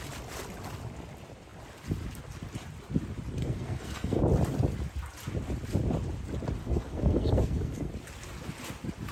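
Wind buffeting the microphone: an uneven low rumble that turns into stronger gusts from about two seconds in.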